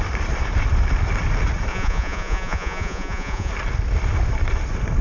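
Wind buffeting an action camera's microphone during a run down a groomed ski slope: a low, gusty rumble over a steady hiss of sliding on snow.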